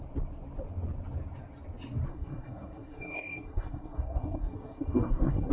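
Tram running through a tunnel, heard from inside the cab: a low rumble of wheels on rails with scattered clicks and knocks. A brief high squeal comes about three seconds in, and the rumble grows louder near the end.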